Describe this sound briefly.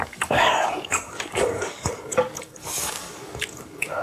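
Close-miked eating sounds: chewing with small wet mouth clicks.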